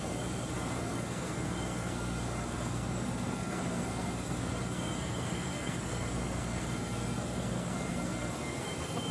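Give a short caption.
Skoda W 200 HB CNC ram-type floor borer milling a metal block.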